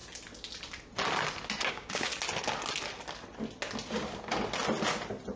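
Plastic candy packaging crinkling and crackling in irregular bursts as hands rummage for an individually wrapped milk candy, starting about half a second in.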